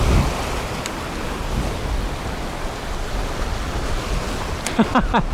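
Small waves washing and breaking against the stone blocks of a rock jetty, a steady rushing wash. About five seconds in, a quick run of three or four short pitched sounds cuts in over it.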